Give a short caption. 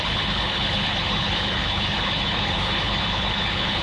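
Truck engine running steadily to drive the hydraulics of a Palfinger PK 24001 knuckle-boom crane as its telescopic boom extends, with a steady high whine over the low engine note.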